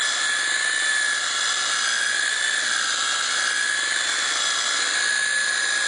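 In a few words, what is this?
car polisher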